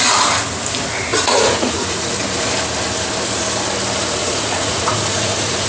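A metal spoon scraping and clinking in an aluminium cooking pot as food is served, with one sharp clink about one and a half seconds in; a steady hiss runs on after it.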